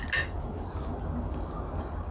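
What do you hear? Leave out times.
Chopsticks and a metal spoon clinking and scraping against a ceramic bowl while eating: irregular sharp clinks.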